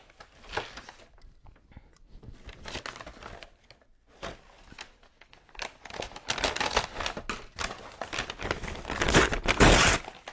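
Brown kraft paper crinkling and rustling as it is folded and torn by hand, in irregular bursts, with the loudest rip about nine and a half seconds in.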